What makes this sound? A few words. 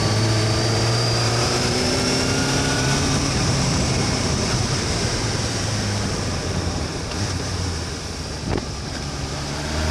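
motorcycle engine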